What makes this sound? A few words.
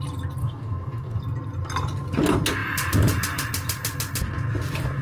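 water pouring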